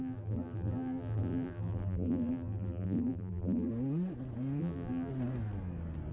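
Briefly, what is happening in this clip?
KTM EXC enduro motorcycle engine under way.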